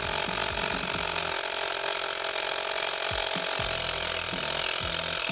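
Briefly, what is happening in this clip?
Homemade scroll saw driven by a 12 V 775 DC motor, running with a steady whine while its blade cuts through plywood.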